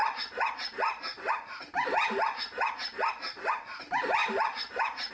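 Plains zebra's barking call: rapid calls, each falling in pitch, in three bouts of about two seconds.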